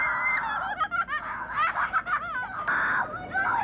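Children shrieking and laughing in excitement, with high, wavering screams one after another.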